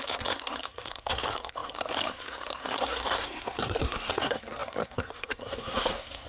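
Brown kraft-paper mailer bag crinkling and rustling as it is opened and a small cardboard box is pulled out of it, in a run of irregular crackles, the sharpest about three and a half seconds in.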